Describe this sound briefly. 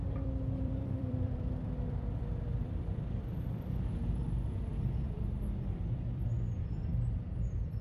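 City street traffic: a steady rumble of cars and buses running.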